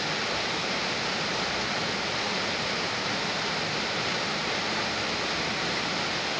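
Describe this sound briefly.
White water rushing and churning between rocks in a stream or small waterfall: a loud, steady rush that does not change.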